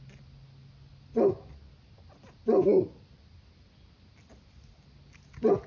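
Livestock guardian dog barking: a single bark about a second in, a quick double bark about two and a half seconds in, and another single bark near the end.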